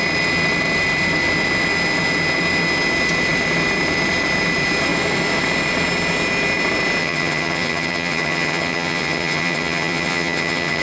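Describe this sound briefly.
Steady engine and rotor noise of a news helicopter heard from on board, with a constant high-pitched whine running over it.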